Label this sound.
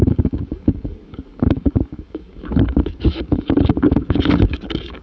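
handling noise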